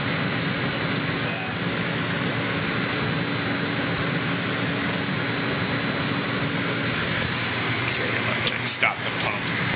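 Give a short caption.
Water pump motor driven by a variable frequency drive (VFD), running steadily with a constant high-pitched whine over a steady hum.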